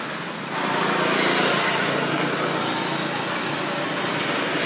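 Steady hum of a motor vehicle engine with traffic noise, swelling louder about a second in.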